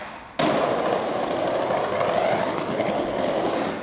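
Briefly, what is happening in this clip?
Skateboard wheels rolling over concrete and stone paving, broken by sharp clacks of the board and landings.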